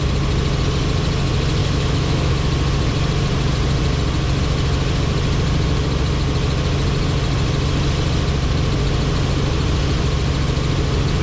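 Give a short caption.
Helicopter in flight: the rotor and turbine engine make a loud, steady drone with a deep rumble beneath it.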